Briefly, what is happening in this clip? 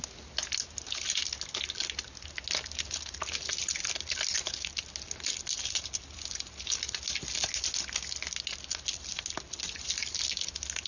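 Wet, water-soaked soap bars being squeezed and crumbled in the hands.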